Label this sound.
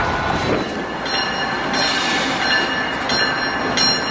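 train horn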